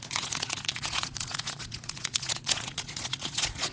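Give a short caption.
A Donruss Optic football card pack's wrapper being torn open and crinkled.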